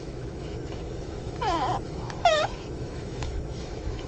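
A pet whining twice in short high-pitched calls, the first sliding down in pitch about one and a half seconds in, the second a moment later.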